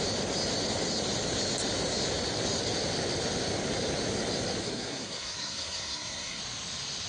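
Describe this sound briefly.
Insects, crickets by the sound of them, chirping steadily over a low, even rushing noise.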